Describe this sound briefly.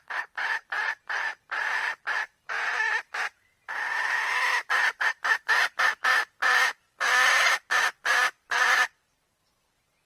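Recorded hen cackling.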